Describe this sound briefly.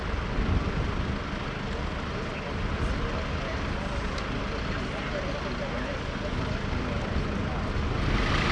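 Steady drone of idling fire-engine and emergency-vehicle engines.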